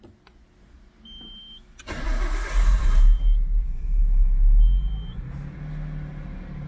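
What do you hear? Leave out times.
Nissan Skyline R32's engine being started: a few short beeps.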